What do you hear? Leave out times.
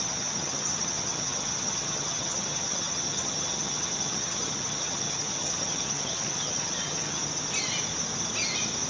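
Steady, high-pitched insect chorus.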